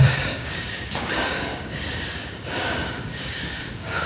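A kettlebell set down on a rubber gym floor with one dull thud just after the start, then a few breaths as the lifter rests between sets of deadlifts.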